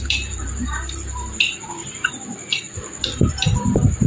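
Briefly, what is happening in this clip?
Close-up eating sounds: chewing and wet mouth smacks.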